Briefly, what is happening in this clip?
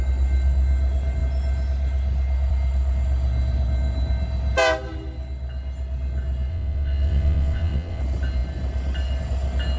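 BNSF GP60M-3 diesel locomotive rumbling as it pulls cement hoppers slowly past, its engine sound swelling as it nears.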